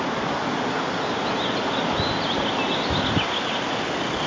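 Steady wind and outdoor background noise, with faint wavering high chirps through the middle and one short thump about three and a half seconds in.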